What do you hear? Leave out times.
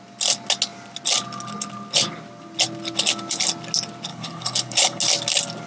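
V-Cube 7x7 puzzle being turned rapidly in a speedsolve.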